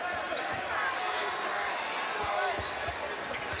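Basketball being dribbled on a hardwood court, with repeated short sneaker squeaks from players cutting, over steady arena crowd noise.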